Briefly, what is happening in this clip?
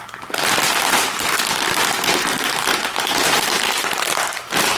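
Plastic candy bag crinkling and rustling as it is torn open and handled.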